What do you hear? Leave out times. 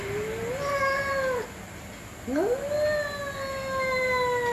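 Cats giving slow, drawn-out meows. The first is a long call that falls in pitch.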